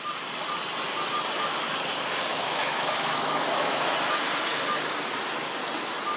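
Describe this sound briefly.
Outdoor ambience: short, high peeps all at one pitch, repeating irregularly, with a few faint clicks.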